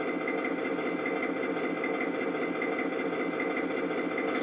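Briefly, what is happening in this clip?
The onboard sound system of a large-scale model B&O E8 diesel locomotive, playing a diesel engine running steadily through its small speaker.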